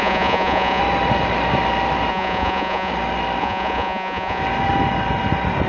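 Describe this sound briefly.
Massey Ferguson 375's Perkins four-cylinder diesel engine working under load as the tractor pulls a tine cultivator through dry soil, with a steady high whine over the engine note.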